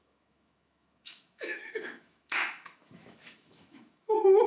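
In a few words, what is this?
laughter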